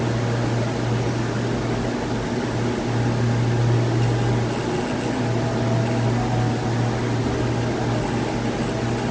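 Steady low hum with an even background hiss: room tone, with no distinct event.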